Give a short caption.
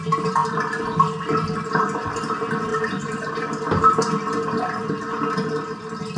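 Bathtub draining: water gurgling steadily down the drain.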